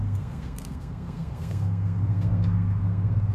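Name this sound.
laptop handling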